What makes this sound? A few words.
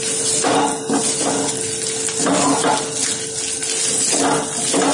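stirring pan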